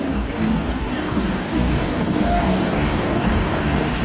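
Wind buffeting the microphone as the bicycle rides along, a steady rumbling noise, with faint voices of other riders in the group.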